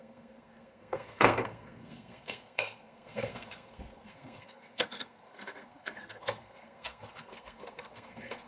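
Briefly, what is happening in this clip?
Small irregular clicks, taps and scrapes of metal knife parts and small hand tools being handled during disassembly of a Zero Tolerance 0560 folding knife.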